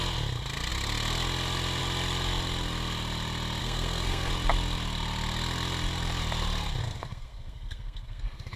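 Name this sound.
ATV engine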